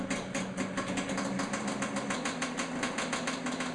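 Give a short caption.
Yamaha Banshee's twin-cylinder two-stroke engine being kick-started: a few faint clicks of kicking.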